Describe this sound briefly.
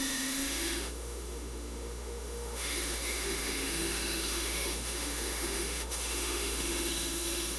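Bench grinder's wire wheel scratching old paint off a steel lamp shade held against it, over the steady hum of the grinder motor.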